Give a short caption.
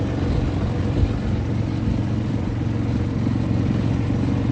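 Golf cart driving along, heard from on board: a steady drone of motor and tyres with a low hum underneath.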